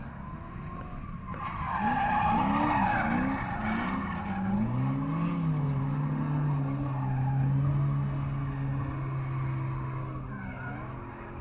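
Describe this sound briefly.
E36 BMW drift car with a swapped-in Ford Mustang 5.0 HO V8, revving through a drift with its tyres squealing.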